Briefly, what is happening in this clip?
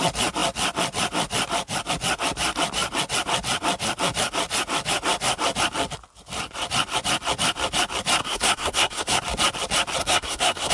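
Folding hand saw cutting through a wooden pole, with quick, steady back-and-forth strokes.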